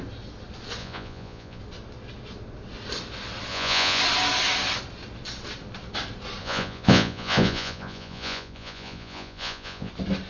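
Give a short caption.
Plywood panels being handled and shifted on a workbench: scattered wooden knocks, bumps and scrapes of varying loudness.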